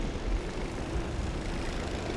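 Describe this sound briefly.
Several Honda Cadet racing karts running on track, their small single-cylinder four-stroke engines buzzing together, with the pitch shifting as the karts lift off and accelerate through the corners.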